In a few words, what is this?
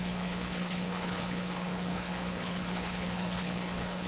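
mains hum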